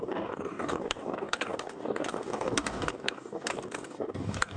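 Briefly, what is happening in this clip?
Skateboard wheels rolling on concrete, with frequent sharp clacks and knocks of the board, as a skater tries backside tailslides on a skate-park box.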